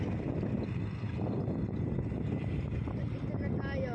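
Wind buffeting the microphone over the low, steady rumble of a moving vehicle on the road.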